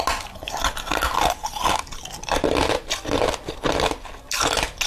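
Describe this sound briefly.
Clear ice chunks being bitten and chewed, crunching and cracking between the teeth in a quick, unbroken run of sharp cracks.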